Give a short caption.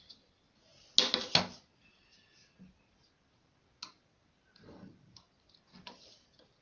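A clear plastic ruler being picked up, laid down and slid over sheets of pattern paper on a wooden table: a string of short knocks, ticks and scrapes with paper rustling.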